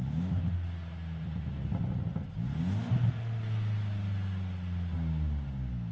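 Stage 2 tuned Mercedes-Benz C200 W205's turbocharged four-cylinder petrol engine with an ARMYTRIX exhaust revving on a dyno. The revs sweep up, rise again about two and a half seconds in, hold high for a couple of seconds, then fall away near the end.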